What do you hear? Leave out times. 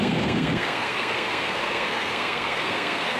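Rushing water from a small cascade spilling into a lake, a steady rush with no pitch.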